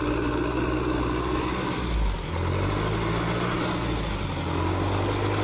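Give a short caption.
A four-wheel-drive vehicle's engine running steadily under load as the vehicle fords deep water up to its roof, its exhaust let out through a tall upright snorkel, over a rush of water.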